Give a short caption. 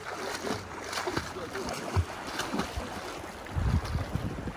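Water splashing as a person swims in the sea, arms striking the surface with short, irregular splashes.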